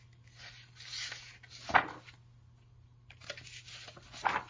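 Loose sheets of printer paper being turned over and handled: several brief rustles, the loudest about one and a half seconds in.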